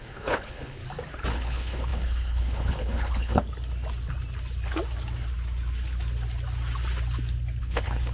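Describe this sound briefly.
Small canoe being paddled through still swamp water: irregular paddle splashes, water lapping and occasional knocks on the hull.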